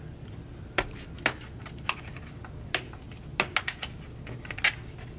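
Plastic snap clips of an Asus GL703GE laptop's bottom cover popping loose as a plastic pry tool works along the seam: a string of sharp, irregular clicks.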